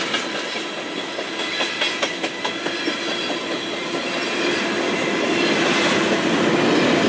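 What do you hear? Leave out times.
Freight cars of a manifest train rolling past (autoracks, covered hoppers and tank cars), their wheels clacking over the rail joints.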